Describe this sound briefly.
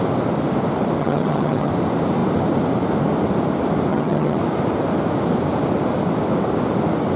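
The Grossarler Ache's whitewater and waterfall rushing steadily through a narrow rock gorge, a dense unbroken roar of water with no let-up.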